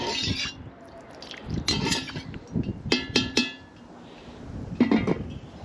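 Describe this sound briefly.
Metal clinks and knocks of a skimmer ladle and an aluminium lid against a cast-iron kazan, several strikes that ring briefly.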